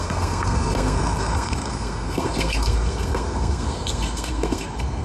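Tennis ball knocks in a hard-court rally: sharp pops of the ball off the strings and on the court, the loudest about a second in and three more spaced a second or two apart. Short high shoe squeaks on the court and a steady wind rumble on the microphone.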